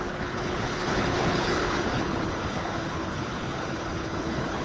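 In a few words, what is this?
model airplane motor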